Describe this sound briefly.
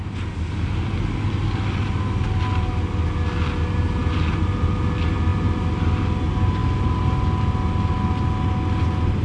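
Truck-mounted concrete boom pump running steadily.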